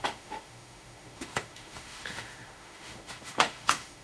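Light clicks and taps of metal folding knives being handled and set down among others on a table, a few scattered strikes with a sharper pair near the end.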